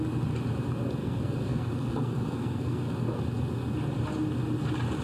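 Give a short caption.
Steady low hum and hiss of room noise, with a few faint clicks.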